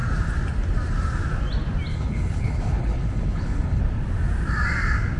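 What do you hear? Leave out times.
Jungle crows (large-billed crows) cawing over and over in runs: the parent birds' alarm calls at a predator eating their fledgling. A steady low rumble runs underneath.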